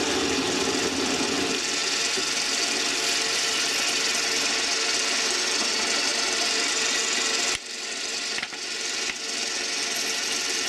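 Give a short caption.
South Bend 8K lathe running steadily while parting off a workpiece: continuous motor and gear noise with the cutting sound of the parting tool.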